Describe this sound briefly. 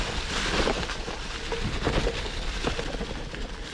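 Gravel bike on 650b×43 Panaracer GravelKing tyres rolling fast over a dirt and gravel trail: a steady crunching rumble with scattered knocks and rattles from bumps.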